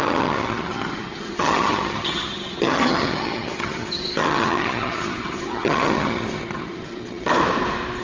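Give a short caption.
Tennis balls struck by rackets in a rally.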